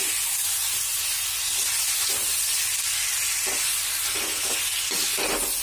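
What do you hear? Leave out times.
Chicken offal and onions sizzling in hot oil in a wok, with a steady hiss.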